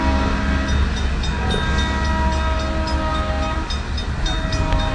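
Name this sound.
train horn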